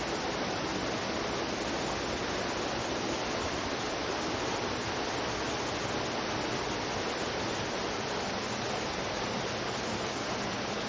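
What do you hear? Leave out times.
Mountain stream rushing over rock cascades and small waterfalls: a steady, loud rush of water.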